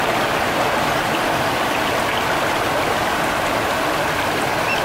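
A steady, even hiss of outdoor background noise. Near the end, a bird calls in a quick series of short, high chirps.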